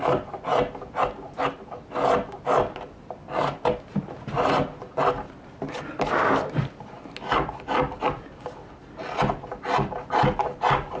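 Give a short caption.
Hand tools carving raw green birch.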